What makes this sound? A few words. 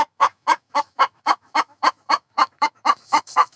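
chicken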